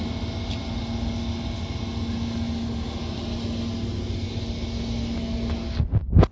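Amtrak Carolinian passenger cars rolling past: a steady rumble of wheels on rail with a low hum. About six seconds in come two loud thumps, then the sound drops suddenly to a quiet background.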